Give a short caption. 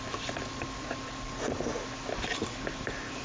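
Scattered faint clicks and taps, spaced irregularly, over a faint steady electrical hum.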